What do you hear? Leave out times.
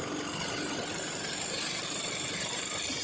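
A motor engine running steadily amid busy street noise.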